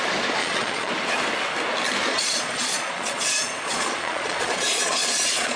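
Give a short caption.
A track-maintenance machine train hauled by a DB class 218 diesel-hydraulic locomotive rolls past, growing louder as it approaches. Its wheels squeal sharply in bursts on the curve and clatter over the rail joints.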